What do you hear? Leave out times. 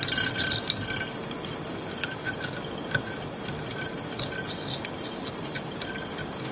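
Fine copper wire being wound in close turns around a fly hook held in a vise.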